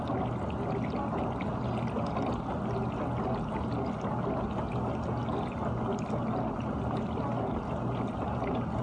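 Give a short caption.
GE dishwasher running its cycle: a steady rush of water splashing inside the tub.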